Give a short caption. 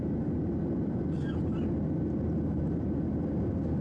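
Airliner cabin noise.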